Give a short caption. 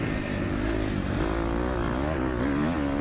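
2023 KTM 250 SX-F's single-cylinder four-stroke engine being ridden hard on a motocross track, heard from on the bike. Its pitch climbs and drops again and again with throttle and gear changes.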